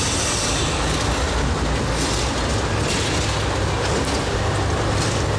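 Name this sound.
diesel locomotive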